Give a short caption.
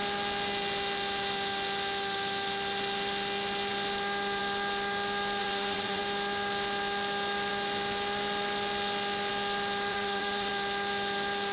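Motor and propeller of an FPV model airplane, recorded from its onboard camera.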